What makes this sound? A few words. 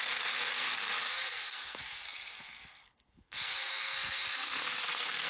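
chainsaw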